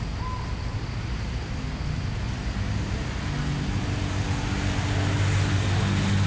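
A motor vehicle's engine running, growing steadily louder through the second half as it draws nearer.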